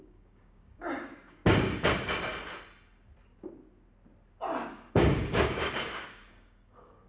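A loaded barbell with bumper plates, about 105 kg, dropped onto the rubber gym floor twice, about three and a half seconds apart. Each landing is a loud slam that rings and rattles for about a second, and a short breath of effort comes just before each.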